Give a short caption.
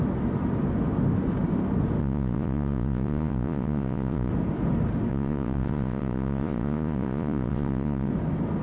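Car driving at a steady cruising speed: an even drone of engine and tyres on the road, with a faint steady whine above it.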